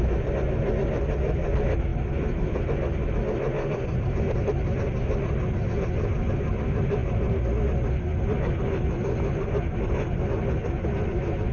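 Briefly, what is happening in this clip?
Scroll saw running steadily, its reciprocating blade cutting through a thin wooden panel.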